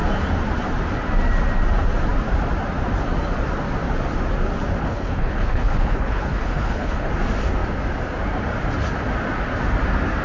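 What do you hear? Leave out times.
Steady road traffic noise of a city street.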